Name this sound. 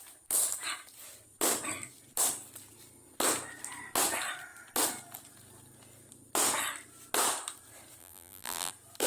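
punches on wood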